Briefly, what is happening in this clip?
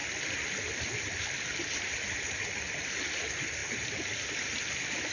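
Shallow muddy floodwater running over the ground between trees: a steady rushing hiss of moving water with no change throughout.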